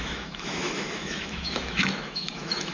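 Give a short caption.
Spinning fishing reel being cranked in short spells of whirring, with a couple of sharp clicks between them. The line and rig have twisted.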